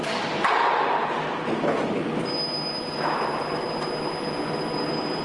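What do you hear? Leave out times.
Door frame roll forming machine running, steel strip feeding through its forming rollers with a steady mechanical hum.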